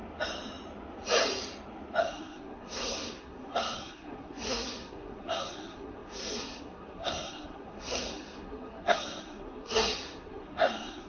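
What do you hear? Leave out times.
Kapalabhati breathing.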